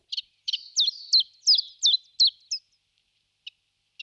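A small bird singing: a run of about eight short, high notes, each sweeping sharply down in pitch, about three a second, ending near three seconds in. A few faint short chips follow near the end.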